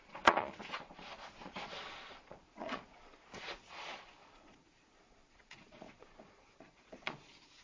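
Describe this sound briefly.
Handling noises from stripping a house-wiring cable and picking up tools: rustling and scraping, with several sharp clicks and knocks.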